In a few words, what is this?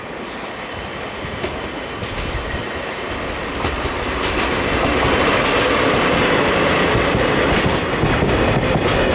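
freight train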